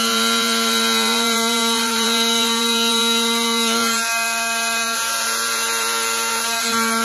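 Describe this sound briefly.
Cordless oscillating multi-tool with a round blade, running as a steady high-pitched buzz while it cuts away the plastic lip of a helmet ear-muff cup.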